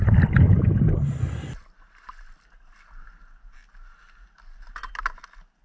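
A diver's exhaled air bubbling underwater: a loud rush of bubbles in the first two seconds, then a faint underwater hiss with a few clicks near the end.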